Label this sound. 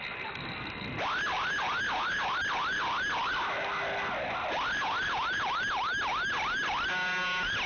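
siren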